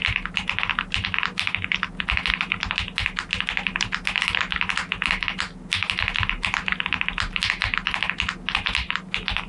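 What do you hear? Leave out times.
Fast continuous typing on a gasket-mounted Mammoth75 mechanical keyboard with lubed and filmed Banana Split linear switches, a polycarbonate plate and GMK Modo Lite keycaps, no case PCB foam: a poppy sound, with a few short pauses.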